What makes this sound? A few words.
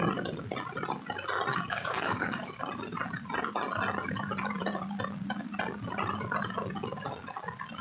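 rain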